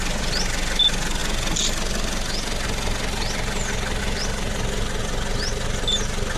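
A safari vehicle's engine idling with a steady low hum. Over it, a bird gives short rising high chirps about once or twice a second, with a brief high whistle about half a second in and another near the end.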